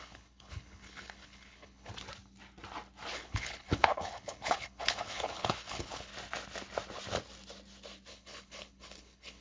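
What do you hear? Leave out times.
Plastic sleeve and paper crinkling and rustling as a rolled diamond painting canvas is unwrapped and unrolled by hand.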